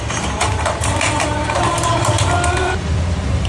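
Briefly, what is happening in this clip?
Pleated paper lampshade being folded and handled: crinkling paper and irregular light clicks and taps.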